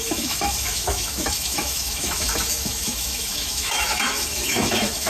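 Pot of rice boiling on the stove with a steady bubbling hiss, and a glass pot lid clinking as it is set on the pot; sharper clinks come about four and five seconds in.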